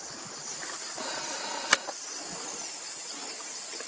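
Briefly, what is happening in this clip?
Steady high-pitched chorus of insects.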